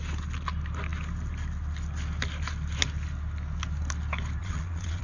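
A filleting knife cutting along a flathead's backbone: short crisp crunches and scrapes of the blade through flesh and small bones, scattered irregularly, over a steady low hum.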